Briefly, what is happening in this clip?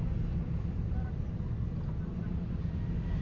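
Road and engine noise heard from inside a moving car: a steady low rumble.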